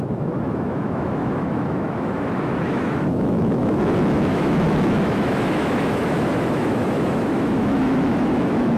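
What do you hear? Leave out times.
Steady wind rushing over the camera microphone during a descent under an open parachute, close to landing.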